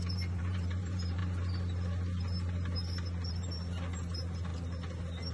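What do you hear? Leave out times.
Heavy diesel engine of earthmoving machinery running steadily, a low continuous drone.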